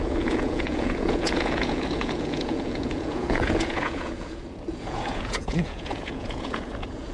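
Mountain bike riding down a gravel track: tyres crunching over loose stones, with scattered clicks and rattles from the bike and wind rumbling on the microphone. It gets quieter about halfway through as the bike slows.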